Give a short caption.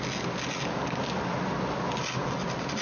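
A sharp razor blade cutting short straight lines through a clear stencil sheet laid on cardboard: faint scratching strokes, with a few sharper clicks.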